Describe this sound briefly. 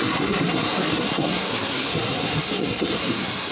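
Exhaust of an Audi A4's 2.0-litre turbocharged four-cylinder engine running, heard at the dual tailpipes.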